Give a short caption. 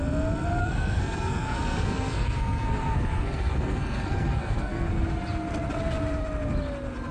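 Emergency vehicle siren in a slow wail.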